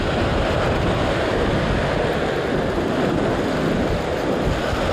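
Ocean surf breaking and washing over a rock platform, a steady rushing wash, with wind buffeting the microphone.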